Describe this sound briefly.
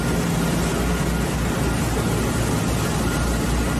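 Heavy farm machinery engine running steadily at constant speed, with a faint steady whine over the low rumble.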